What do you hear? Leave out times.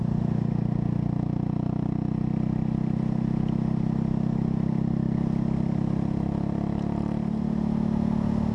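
Buell Blast's single-cylinder engine accelerating through the gears.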